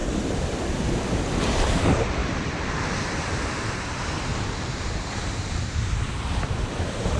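Surf breaking and washing up a sand beach, with strong wind buffeting the microphone in a low rumble. A wave breaks louder about one and a half seconds in.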